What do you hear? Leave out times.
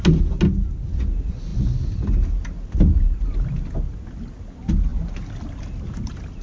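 Knocks and bumps as a person moves about a small open boat and handles a bucket, over a steady low rumble of wind.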